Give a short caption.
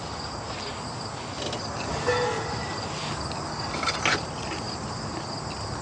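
Insects chirping steadily in a high pulsing trill, with a few crisp crunches as a fresh lettuce wrap with cucumber and bitter melon is bitten and chewed.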